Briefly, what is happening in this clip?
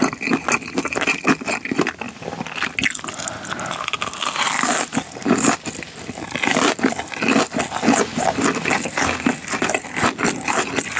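Close-miked chewing of a bite of Korean corn dog, a sausage in a crisp fried potato-cube crust.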